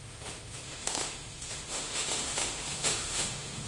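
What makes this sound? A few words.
plastic bag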